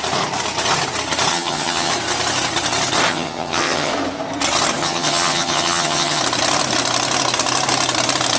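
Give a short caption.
A 1600-horsepower mega truck's engine revving up under full throttle while the truck runs through a mud pit.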